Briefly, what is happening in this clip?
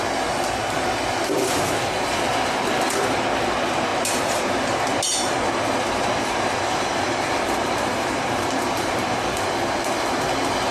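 Coal forge burning hard, a steady rushing noise from the fire and its air blast. A few sharp metallic clinks from the tongs and steel against the forge break through it.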